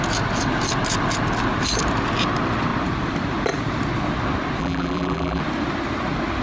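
Light metallic clicks and clinks as a chrome Kinki paint spray gun is handled and turned in the hands, with one sharper clink about three seconds in, over a steady background hiss.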